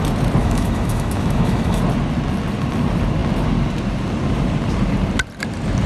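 Steady low rumble of a rainy city street, traffic and rain together, with faint scattered ticks of raindrops. Near the end comes one sharp click, then a brief drop-out.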